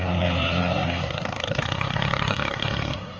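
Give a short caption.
Tractor engine running steadily at low revs.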